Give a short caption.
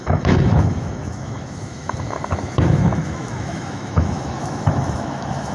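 Aerial firework shells bursting at a distance: a string of booms, each with a rumbling echo.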